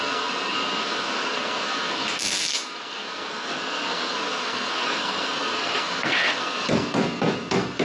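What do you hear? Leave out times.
Handheld cut-off tool spinning up with a rising whine and running with a steady high whine on sheet metal, with brief louder bursts as it bites.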